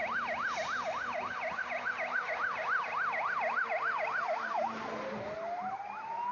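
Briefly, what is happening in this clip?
Fire engine sirens.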